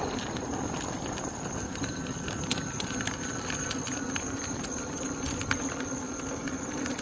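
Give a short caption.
InMotion V10F electric unicycle rolling along: a steady hum of motor and tyre with a faint high-pitched whine and a few light clicks.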